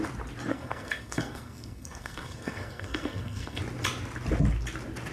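Close-miked wet chewing and lip smacking of people eating a sauce-coated deshelled seafood boil by hand, a steady patter of small sticky clicks with a few sharper clicks about four seconds in.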